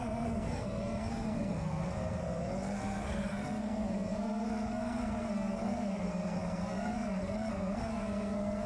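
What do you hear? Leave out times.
Electric motors and propellers of a five-inch FPV quadcopter (DYS 2306 2500kv brushless motors, Ethix S3 props), heard from on board, running with a steady whine.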